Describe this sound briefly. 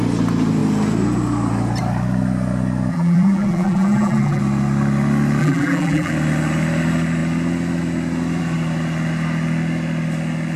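Isuzu Trooper 4x4's engine working under load while crawling over rough off-road ground, its note rising and falling with the throttle.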